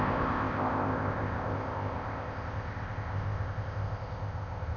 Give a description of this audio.
A small village in the evening, Traffic Sound, Sound of insects, Dogs barking, Zoom H2n MS +XY